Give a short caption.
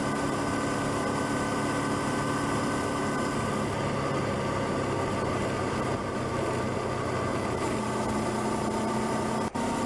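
Honda CB500X 471 cc parallel-twin engine running steadily at cruising speed under wind and road noise.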